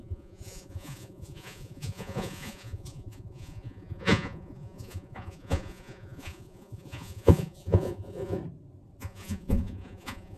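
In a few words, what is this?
water pouring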